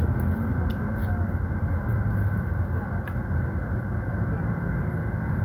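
Steady low rumbling background noise with a few faint clicks, one near the start and one about three seconds in.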